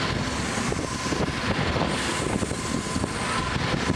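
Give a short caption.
Technical Park Apollo 2000 Egg Dance ride in full motion, heard from a gondola.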